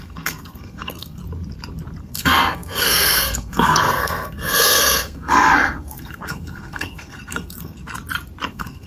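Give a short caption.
Close-miked eating of chicken adobo by hand: steady wet chewing and mouth clicks.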